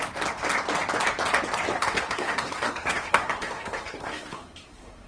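Audience applauding, a dense patter of hand claps that thins out and dies away about five seconds in.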